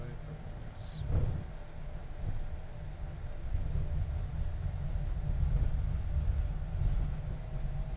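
Steady low rumble inside the cockpit of an Airbus A220 taxiing, its engines at idle, with a faint steady hum and a brief thump about one and a half seconds in.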